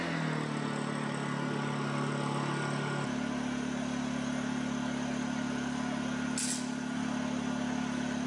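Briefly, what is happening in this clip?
Honda EU2000i inverter generator running just after starting.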